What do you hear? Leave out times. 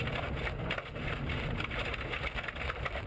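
Inside a Subaru WRX rally car at speed on a gravel forest stage: a loud, constant din of road noise, stones striking the underbody and the cabin rattling and knocking, with the engine running underneath. The car is being driven with its rear suspension broken.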